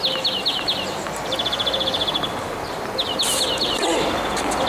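Small birds singing rapid trills of repeated chirps. About four seconds in comes a single sharp pop of a tennis racket striking the ball on a serve.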